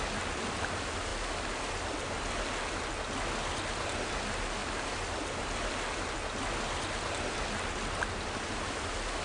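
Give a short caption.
Steady, even rush of sea surf.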